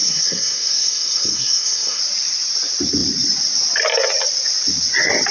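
Steady high-pitched chirring of bats roosting on the cave ceiling, with a few splashes of water from about halfway in, the loudest a little past the middle.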